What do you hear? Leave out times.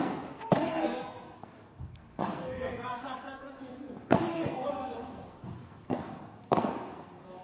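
Padel rally.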